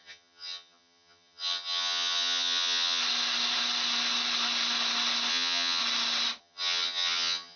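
Power drill driving a pocket hole screw: the motor runs at a steady speed for about five seconds, then two short bursts seat the screw.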